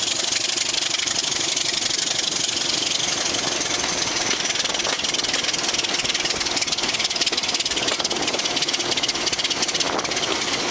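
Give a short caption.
Ex-BR Class 26 diesel locomotive D5343's Sulzer six-cylinder engine running under power while the locomotive travels, heard from the cab window with wind rush over the microphone.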